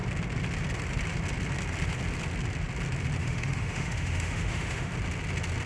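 Heavy rain falling on a moving car, heard from inside the cabin: a steady hiss of rain with fine ticking, over a steady low rumble of the car driving on the wet road.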